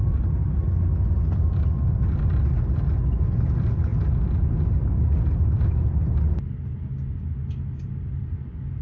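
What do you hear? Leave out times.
Airliner cabin noise.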